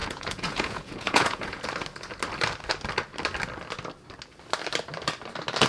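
Zip-top plastic bag crinkling and rustling in irregular bursts as it is handled and fish-fry coating is poured in over the fillets, with a brief lull about three and a half seconds in.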